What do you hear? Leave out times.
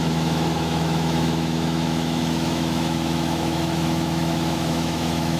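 Piper Archer's four-cylinder Lycoming engine and propeller at full takeoff power, heard from inside the cabin.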